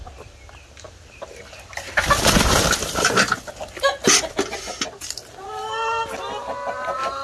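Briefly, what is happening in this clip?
Hens clucking and calling in several short bouts.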